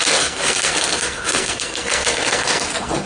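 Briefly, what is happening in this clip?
Plastic instant-noodle packets crinkling and rustling as they are torn open and the dry noodle blocks pulled out, in irregular crackly bursts.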